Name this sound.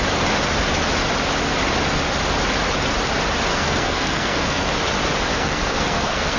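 rain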